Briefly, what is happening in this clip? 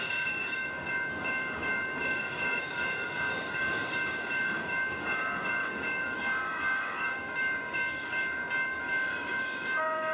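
Freight train of autorack cars rolling past, its wheels squealing at several steady high pitches over a rhythmic clatter of wheels on the rails.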